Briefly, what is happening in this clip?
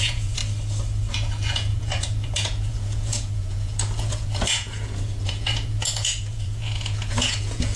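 Hard plastic parts clicking and knocking as a plastic roller drum is handled and fitted onto a model compactor's frame: scattered light clicks.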